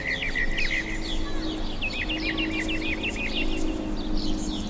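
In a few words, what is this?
bird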